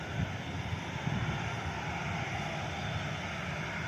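Boeing 737-800's CFM56-7B turbofan engines running steadily as the jet taxis and turns on the runway: an even jet hiss and hum over an uneven low rumble.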